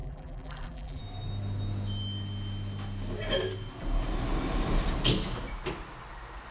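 SMW elevator arriving at its floor: the car's steady low drive hum, with faint high tones over it, stops about three and a half seconds in, and the automatic doors slide open with a clunk.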